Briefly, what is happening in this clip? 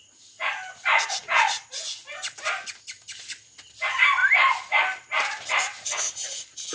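Two-month-old German shepherd puppy giving high-pitched yaps and barks in several quick bursts, with short pauses between them.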